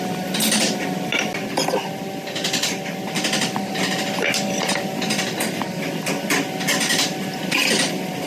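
Pencil scratching lines on pine boards along a steel ruler, in short strokes of about half a second each, with a few sharp knocks as the ruler and boards are shifted and set down.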